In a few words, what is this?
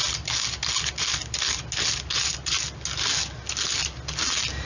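die brush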